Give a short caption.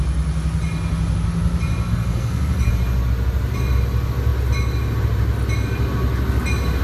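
COASTER commuter-train diesel locomotive (MP36PH-3C #3002) approaching and pulling past.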